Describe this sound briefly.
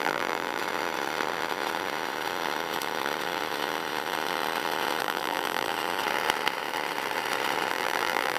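Gas-shielded (dual-shield) flux-cored arc welding in spray transfer: the arc gives a steady, even hiss, a smooth-running bead.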